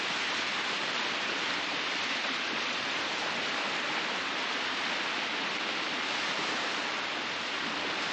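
Surf breaking on a sandy beach, heard as a steady, even rush.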